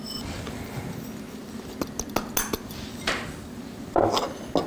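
Kitchen utensils clinking and knocking against dishes and a glass mixing bowl: a few sharp clinks about two seconds in, and louder knocks near the end.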